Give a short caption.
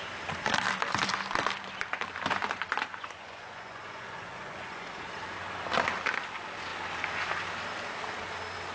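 A car tyre rolling over things and crushing them, in four bouts.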